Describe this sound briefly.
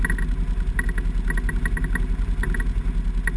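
Off-road engines running steadily at low trail speed: the side-by-side UTV carrying the camera and two ATVs ahead crawling up a wooded trail.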